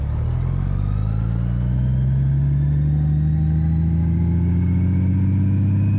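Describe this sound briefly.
Touring motorcycle engine accelerating.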